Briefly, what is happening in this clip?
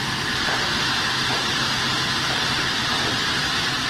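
Steady, even hiss of running workshop machinery with a faint low hum beneath, unchanging throughout.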